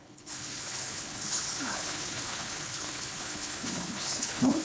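A breaded parasol mushroom cap frying in hot ghee: a steady sizzle with fine crackling starts suddenly about half a second in as the cap goes into the pan.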